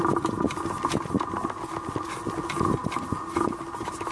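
Screwdriver backing small screws out of the metal bridge bracket inside a Sony CDP-CX350 CD changer: light, irregular clicks and taps of the tip in the screw heads, over a steady hum.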